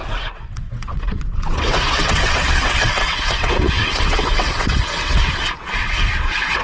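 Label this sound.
fishing reel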